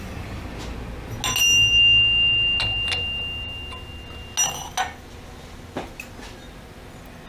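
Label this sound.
metal tools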